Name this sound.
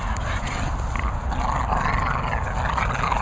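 dog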